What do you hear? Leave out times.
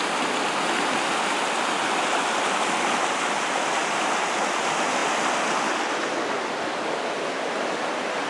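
Mountain creek rushing over rocks and small rapids: a steady, unbroken wash of water noise.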